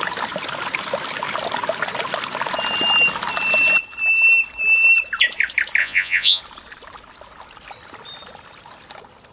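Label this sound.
birds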